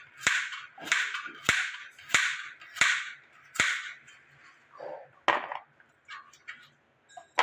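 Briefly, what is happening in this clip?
Knife slicing a raw carrot on a plastic cutting board.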